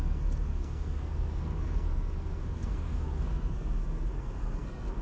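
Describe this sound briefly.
Steady low rumble of engine and road noise heard inside the cabin of a Honda Fit hatchback driving along a town street.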